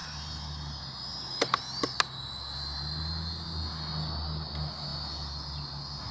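Small quadcopter drone flying at a distance, its propellers giving a thin, steady high whine that drifts slightly in pitch. A few sharp clicks come about one and a half seconds in.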